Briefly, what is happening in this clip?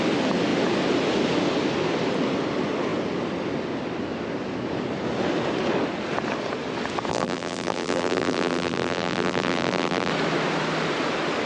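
Ocean surf washing against the shore, swelling and easing.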